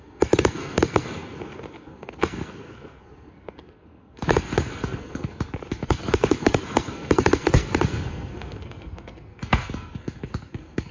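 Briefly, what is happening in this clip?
Fireworks finale barrage.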